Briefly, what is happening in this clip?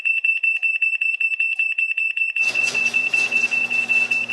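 LiftMaster MyQ garage door system sounding its rapid, high-pitched warning beeps for a remote (unattended) close.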